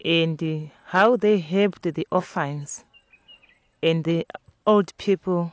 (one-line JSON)
{"title": "Chibondo Primary, Binga, Zimbabwe - Margaret summerizes...", "date": "2016-07-08 09:00:00", "description": "Margaret Munkuli gives an English summary of Maria's speech.", "latitude": "-17.76", "longitude": "27.41", "altitude": "628", "timezone": "Africa/Harare"}